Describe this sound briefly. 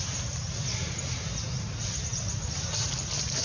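Outdoor ambience.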